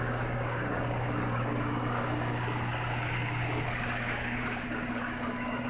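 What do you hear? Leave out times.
Aquarium pump or filter humming steadily.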